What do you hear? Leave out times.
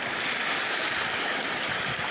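Steady rush of wind and waves on a lake, with a few faint ticks.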